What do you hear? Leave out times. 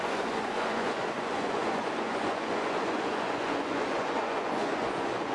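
R160 subway train pulling into the station and running along the platform: a loud, steady rumble of steel wheels on rail.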